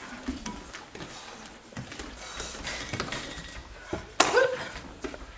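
Two loud, sharp slapping impacts about a second and a half apart, from kenpo partner techniques landing on a partner on a padded mat, each followed at once by a short vocal shout. Lighter knocks and shuffling come before them.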